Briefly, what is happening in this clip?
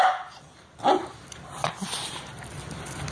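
Yorkshire terrier puppy giving a few short, sharp barks.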